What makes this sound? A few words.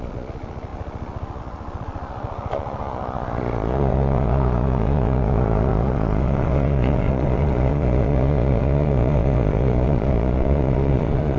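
scooter engine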